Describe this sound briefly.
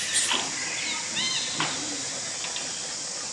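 Long-tailed macaques calling.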